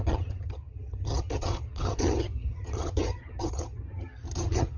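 Hand nail file rasping across a plastic full-cover press-on nail tip to reshape its edge. Irregular strokes, about one or two a second, with short pauses between them.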